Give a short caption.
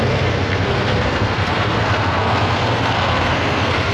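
Suzuki V-Strom 650's V-twin engine running at low revs as the motorcycle rolls off slowly across gravel, heard from the rider's seat.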